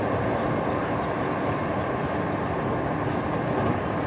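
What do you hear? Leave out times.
A rear-loading garbage truck running steadily while stopped on a collection.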